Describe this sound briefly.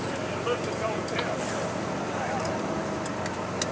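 An engine running steadily at idle, under faint, indistinct voices.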